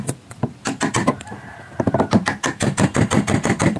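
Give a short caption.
Steel wood chisel cutting into a hardwood beam to clear out a joint.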